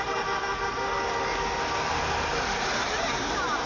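Steady street noise: a car passing on the wet road, with faint voices in the background.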